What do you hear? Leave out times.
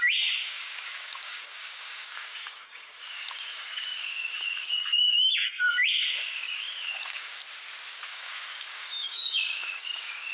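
Birdsong: warbling chirps with a sharp rising sweep.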